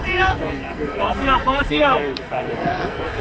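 Voices of players and sideline spectators calling out across an open grass field, several at once and none close by, with one brief click near the middle.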